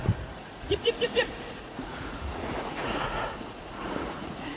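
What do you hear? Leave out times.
Husky sled team running over snow, paws pattering and harness moving.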